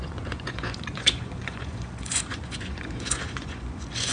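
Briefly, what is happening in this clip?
Close-miked chewing and crunching as large shrimp are eaten, with scattered sharp crunches and clicks.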